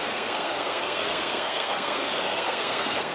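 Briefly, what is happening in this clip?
Shallow rocky stream rushing steadily over stones.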